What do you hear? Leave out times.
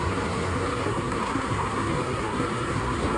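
Small waves breaking and washing up the shore in a steady wash of surf, with wind buffeting the microphone.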